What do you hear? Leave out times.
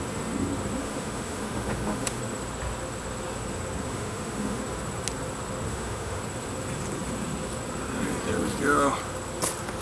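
A colony of Italian honey bees buzzing steadily around an opened top-bar hive.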